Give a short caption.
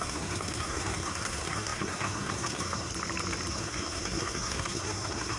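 Raw-mango fish curry boiling hard in a metal pan over a wood fire, a steady bubbling dense with small pops.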